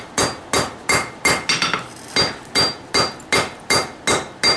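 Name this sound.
hammer and anvil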